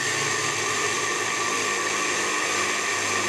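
Small electric grinder running steadily at full speed, grinding roasted sesame seeds into powder.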